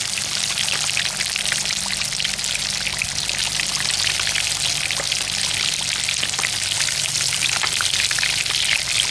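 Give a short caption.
Breaded fish deep-frying in hot oil in a cast-iron skillet: steady sizzling with many small crackles and pops.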